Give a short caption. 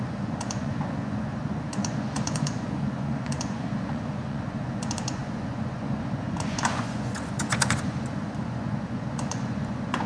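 Computer keyboard typing and mouse clicks, irregular and scattered, with a few sharper clicks standing out, over a steady low hum.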